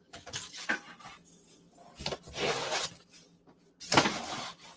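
Plastic wrap and styrofoam packing rustling and scraping as hands work at a boxed heat press, in three bursts about a second long.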